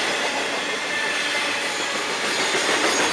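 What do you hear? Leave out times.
Florida East Coast Railway freight train's intermodal cars rolling past close by, steel wheels running on the rails. Several high-pitched wheel squeals drift in pitch over a continuous rolling rumble.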